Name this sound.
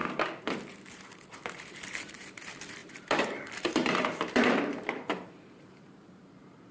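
plastic wrapper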